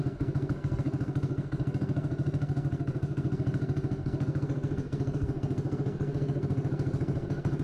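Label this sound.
scooter exhaust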